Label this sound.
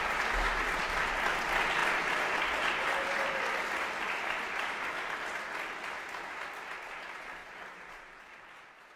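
applause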